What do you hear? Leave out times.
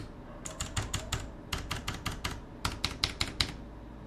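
Fast typing on a Thunderobot KC3068 65% mechanical keyboard with Thunderobot blue clicky switches and PBT keycaps: quick runs of sharp clicks in bursts broken by short pauses.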